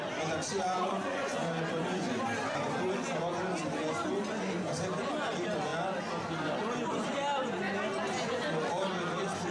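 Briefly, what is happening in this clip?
Many people talking at once in a large hall: a steady crowd chatter with no single voice standing out.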